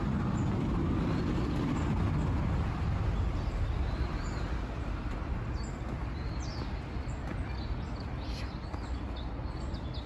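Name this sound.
birds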